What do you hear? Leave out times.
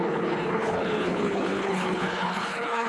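A pack of mini stock race cars lapping a paved oval. Several engines run together, their pitch rising and falling over and over as the cars lift into the turns and accelerate out of them.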